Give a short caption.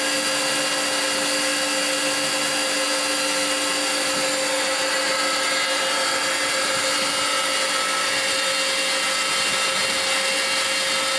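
Weinig Profimat 22N four-sided planer-moulder running, its motors and cutter spindles giving a steady whine made of several fixed tones over a hiss.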